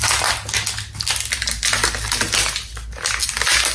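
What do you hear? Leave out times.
Thin plastic snack wrapper crinkling as it is handled and worked open, in irregular bursts of crackle.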